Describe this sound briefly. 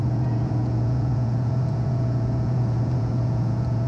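Steady, loud drone of engine-room machinery in an ammonia refrigeration plant, dominated by a strong low hum that holds unchanged throughout.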